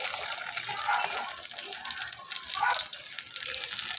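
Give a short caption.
Beaten egg hitting hot oil in an aluminium wok and sizzling.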